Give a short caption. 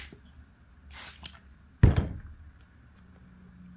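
Two quick squirts from a hand-pump spray bottle misting a leather-hard clay cup.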